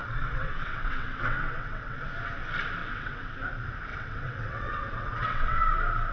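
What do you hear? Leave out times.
Ice hockey play on a rink: skate blades scraping across the ice, a few sharp clacks of sticks and puck, and shouts from players.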